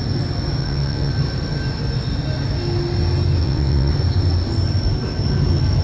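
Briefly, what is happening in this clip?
Steady high-pitched insect drone that does not break, over a low rumble.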